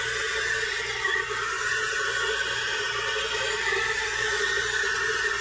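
Steam wand of a Galanz 2-in-1 pump espresso machine hissing steadily with its tip in a mug of milk, frothing the milk.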